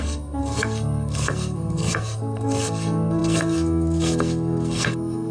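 Knife chopping vegetables on a cutting board: single sharp knocks about every two-thirds of a second, a short pause about two and a half seconds in, then three more chops.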